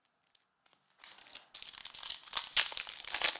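Foil wrapper of a Topps Chrome Formula 1 trading-card pack being torn open and crinkled. It starts about a second in and is loudest near the end.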